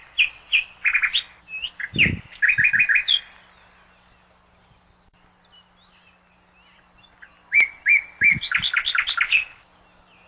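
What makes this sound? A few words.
bird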